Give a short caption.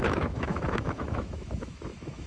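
Road noise inside a car moving at highway speed, a steady low rumble.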